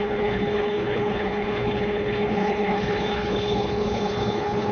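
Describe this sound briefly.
Table saw running with a steady whine while plywood panels are crosscut on a sliding sled.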